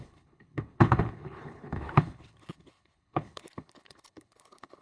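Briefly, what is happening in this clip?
Greasy cast-iron screw-hoist parts being scrubbed and wiped by hand.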